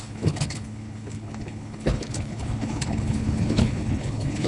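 Golf cart running with a steady low hum, picking up speed and growing louder from about two seconds in. A few knocks and rattles come from the ride and from handling of the phone.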